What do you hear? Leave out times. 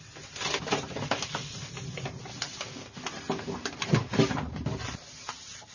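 Peel-and-stick wallpaper being hung by hand: the paper backing crackles as it is peeled off the panel, and a palm rubs and smooths the sheet flat against the wall, in irregular bursts of crinkling and rubbing.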